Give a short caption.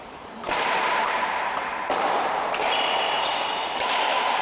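Badminton rally.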